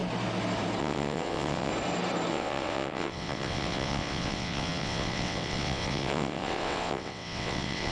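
Stock Car Brasil race car's V8 engine running at low revs, heard loud from inside the stripped cockpit, a steady rumble that dips briefly about seven seconds in.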